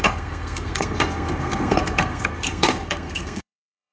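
Hand-lever bucket pump for 140-weight gear oil being worked, its metal handle and linkage clinking and knocking irregularly, about seven sharp clinks over a steady low hum. The sound cuts off suddenly about three and a half seconds in.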